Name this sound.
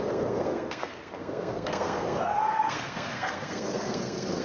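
skateboard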